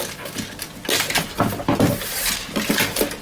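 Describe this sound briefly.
Hard plastic LEGO Technic parts clicking and knocking as the big wheels are pulled off a model truck's axles, set down on a table and the chassis is handled: a string of irregular clicks and knocks.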